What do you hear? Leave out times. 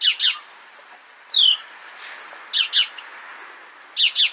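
Eurasian tree sparrows chirping.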